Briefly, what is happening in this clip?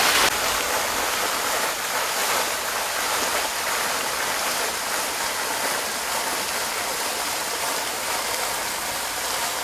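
Steady rush of running water, like a stream or waterfall.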